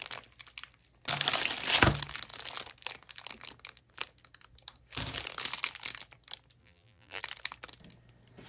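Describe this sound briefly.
Crinkling of the thin plastic wrappers around individually bagged cream buns as they are handled and lifted out of their box, in irregular stretches with a couple of louder knocks.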